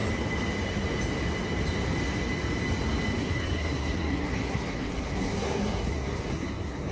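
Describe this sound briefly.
London Overground Class 378 electric multiple unit running slowly into the platform, wheels rumbling on the rails with a steady high whine through most of the pass.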